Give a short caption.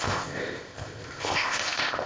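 Paper rustling and light taps as a picture book's pages and loose sheets are handled and turned.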